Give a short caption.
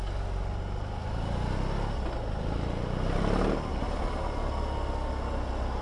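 BMW R18's big 1.8-litre boxer twin running at low speed in slow traffic, a deep steady rumble of rapid firing pulses.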